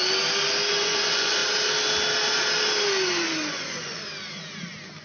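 Electric hand mixer whisking cake mixture in a stainless steel bowl, its motor whining steadily. About three seconds in it is switched off and winds down, the whine falling in pitch and fading away.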